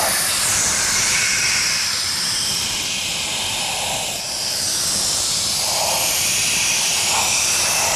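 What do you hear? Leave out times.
A handheld steam cleaner jets steam onto a refrigerator's iced-up evaporator coil to melt the frost off.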